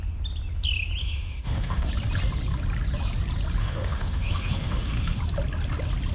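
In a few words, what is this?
bird; stream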